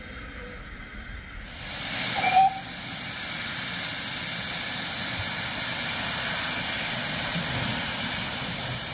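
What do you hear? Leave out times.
Steam train of coaches rolling along the rails behind GWR 0-6-2 tank no.6695, the rumble slowly fading as it draws away.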